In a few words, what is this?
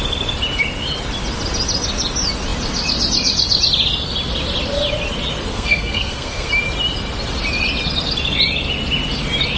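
bird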